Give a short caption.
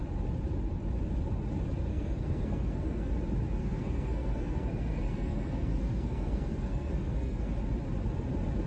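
Steady low road rumble inside a 2021 Porsche Macan S cruising at highway speed: tyre noise on the pavement with wind and engine hum, unchanging throughout.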